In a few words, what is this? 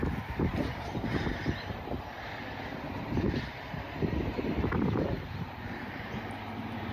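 crow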